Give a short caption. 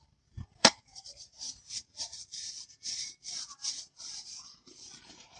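Hollow plastic bottle scraping against a knife point as it is turned and handled.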